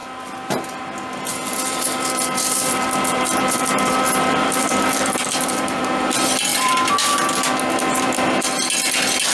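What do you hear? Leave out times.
Coin pusher arcade machine: metal coins clinking and clattering as they drop onto the playfield and are pushed against the piles, many small clicks in a row over a steady background hum.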